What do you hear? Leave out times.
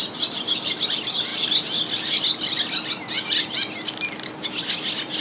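Barn swallows twittering: a continuous chatter of quick, high chirps and warbles with only brief pauses.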